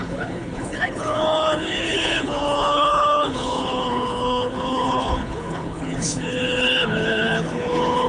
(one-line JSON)
{"title": "Pl. de la Cathédrale, Strasbourg, Frankreich - blind singer in front of the cathedral", "date": "2022-08-19 22:44:00", "description": "in the evening, many tourists and people, a blind singer collects money.(ambeo headset)", "latitude": "48.58", "longitude": "7.75", "altitude": "154", "timezone": "Europe/Paris"}